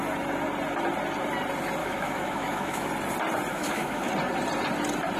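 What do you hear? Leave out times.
Diesel engine of heavy earth-moving machinery running steadily, with occasional sharp knocks.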